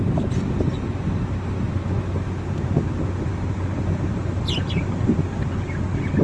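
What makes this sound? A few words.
budgie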